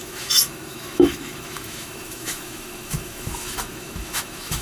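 Chrome-plated Jeep hubcap set down on a plywood board with a single knock, after a short scrape, followed by a few light taps as it is handled.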